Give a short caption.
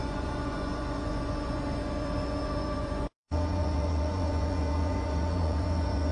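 Walnut shell powder grinding mill (a disc crusher with its blower and cyclone) running steadily under load: a constant mechanical hum and whine over a rush of air as the powder is blown out of the discharger.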